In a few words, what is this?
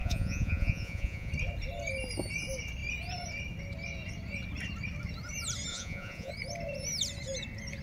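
birds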